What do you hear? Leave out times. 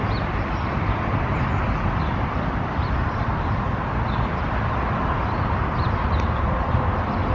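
Outdoor ambience: a steady wash of background noise with birds chirping now and then.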